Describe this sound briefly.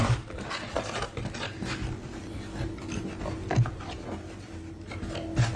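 Cardboard takeaway box being opened and handled close to the microphone: irregular rustling, rubbing and scraping of the cardboard, with several sharper crackles.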